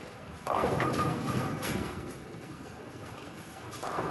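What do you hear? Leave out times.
Bowling alley: background voices, with scattered thuds and crashes of bowling balls and pins from the lanes.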